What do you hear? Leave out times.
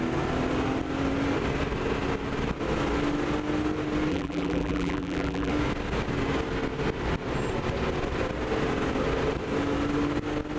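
BMW 325i straight-six engine under hard driving, heard from inside the cabin over road and wind noise. Its pitch climbs and falls with the revs.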